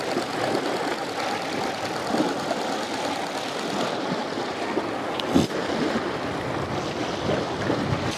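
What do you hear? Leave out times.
Small waves washing on a sandy shore with wind noise on the microphone, steady throughout.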